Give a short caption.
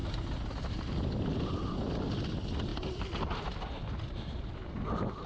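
Mountain bike descending a trail at speed: wind buffeting the microphone over the rolling noise of the tyres, with scattered clicks and knocks from the bike over rough ground.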